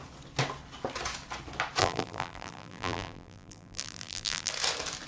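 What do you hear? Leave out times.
A cardboard hobby box of hockey trading cards being opened and its foil card packs handled and torn open.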